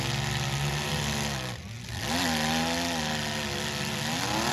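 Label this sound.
car engine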